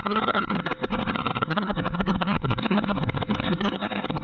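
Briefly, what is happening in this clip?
RC plane's motor and propeller running steadily in flight, heard from a camera taped onto the plane, a loud even whine with frequent crackles on the microphone.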